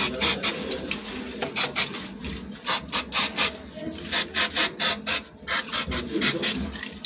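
Aerosol can of solvent cleaner being shaken hard before spraying, rattling in quick sharp strokes about four a second, with a couple of short breaks.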